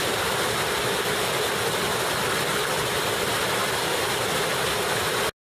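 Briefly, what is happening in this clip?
Water pouring over a curved weir into a sluice channel.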